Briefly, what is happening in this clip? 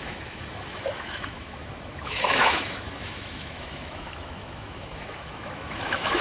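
Small sea waves lapping and splashing.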